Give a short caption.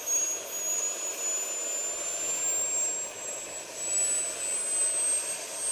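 Scale RC model helicopter running.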